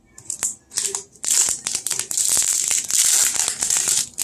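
Crinkly wrapper of a 2021 Topps Series 2 baseball card pack being torn open and pulled apart by hand. There is a single click after a brief near-quiet moment, then a dense run of crackling from about one and a half seconds in.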